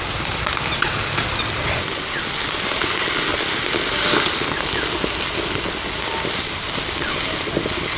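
Oil-brushed chicken leg pieces sizzling on a wire mesh over a hot open fire, with a few sharp crackles about half a second in and one more later.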